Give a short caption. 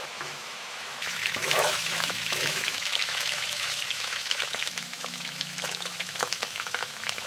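Chunks of pork sizzling in a hot stainless steel pan.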